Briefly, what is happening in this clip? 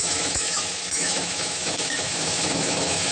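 Sliced onions sizzling as they fry in mustard oil in a steel wok, stirred with a metal spatula that knocks and scrapes against the pan a few times.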